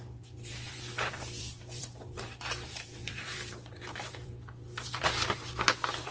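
Paper rustling and crinkling as the pages of a handmade junk journal are handled and turned, louder near the end, over a low steady hum.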